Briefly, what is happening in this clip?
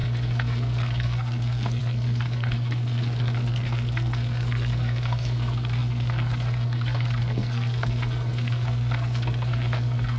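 Hot oil crackling and sizzling as breaded chicken croquettes deep-fry in a saucepan.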